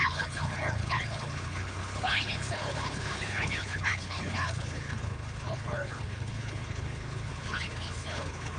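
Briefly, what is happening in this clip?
Engine of a Polaris off-road vehicle running steadily while driving over a field, with indistinct voice sounds over it.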